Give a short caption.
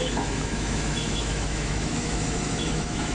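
Hydraulic excavator's diesel engine running steadily under load as it lifts a bucket of earth out of a trench.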